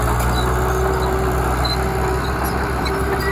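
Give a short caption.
Komatsu D31P crawler bulldozer's diesel engine running hard.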